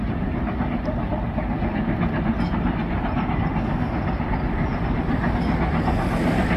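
Great Western steam train hauling a rake of carriages, a steady rumble of the train on the rails that grows gradually louder.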